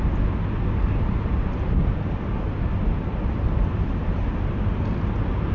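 Wind buffeting the microphone: an uneven low rumble that rises and falls, with a brief swell about two seconds in.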